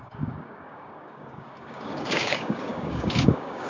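Warming Trends CrossFire brass gas burner being lit. About two seconds in, a steady rush of burning gas comes up, with a couple of short sharp sounds over it.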